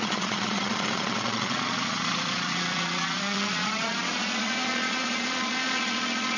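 Moki 150cc five-cylinder radial engine on a large model aeroplane running at raised throttle during a ground run, propeller spinning. Its pitch holds steady, then climbs gradually through the middle as the revs come up, stays high, and falls away sharply at the very end as the throttle is pulled back.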